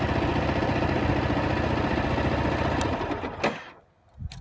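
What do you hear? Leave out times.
Yamaha YZF-R125's 125 cc single-cylinder four-stroke engine idling steadily in neutral.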